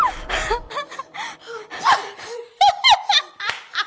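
A woman's long held scream cuts off just after the start, followed by a woman laughing in short, choppy bursts.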